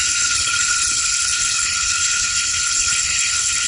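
Small LEGO Power Functions electric motor running on current picked up from the metal rails: a steady high whine that wavers slightly in pitch.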